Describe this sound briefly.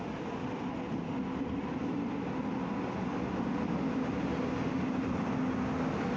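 WAP-7 electric locomotive and its passenger coaches running through past the platform without stopping.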